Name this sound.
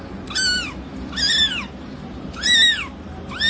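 cat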